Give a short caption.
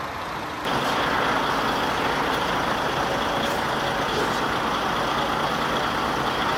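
Steady motorway traffic noise with a vehicle engine running.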